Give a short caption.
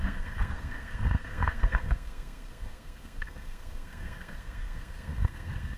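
Handling noise of a bath towel and a Pembroke Welsh corgi moving close to the microphone.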